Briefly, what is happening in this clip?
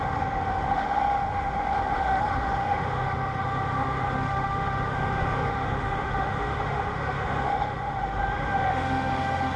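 Honda SL90's small single-cylinder four-stroke engine running under way, steady for most of the stretch.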